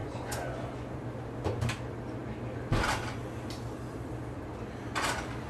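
Oven door opened and a metal meatloaf pan lifted off the oven rack: a series of sharp knocks and clatters, the loudest about three seconds in, over a steady low hum.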